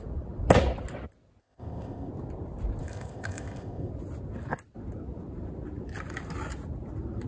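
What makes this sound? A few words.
axe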